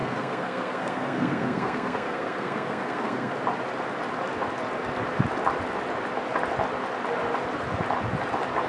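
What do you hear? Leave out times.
Pot of chicken soup boiling on an induction cooker: steady bubbling with many small pops, over a faint steady hum.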